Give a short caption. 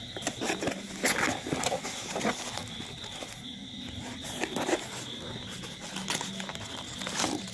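Hands opening a taped cardboard parcel: cardboard flaps and packing tape being handled and pulled, with plastic wrapping and paper crinkling and scattered knocks.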